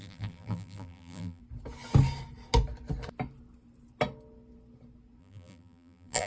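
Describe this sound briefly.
Kitchen handling sounds: scattered clicks and knocks of utensils and a waffle maker over a low steady hum.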